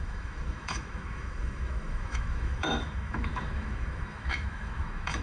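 Several sharp, light metallic clinks of a steel pry bar against the lathe's spindle gear and collar as the spindle is bumped, checking for end play while the spindle bearing preload is set. The loudest clink comes about two and a half seconds in, over a low steady hum.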